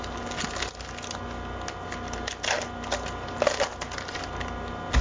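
Topps Heritage baseball card packs and cards being handled: irregular crinkling and rustling of wrapper and card stock, with a few louder crinkles about three, four and five seconds in.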